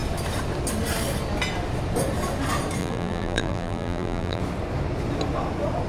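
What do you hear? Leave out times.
Metal spatulas working a teppanyaki griddle: a run of scraping strokes across the steel plate.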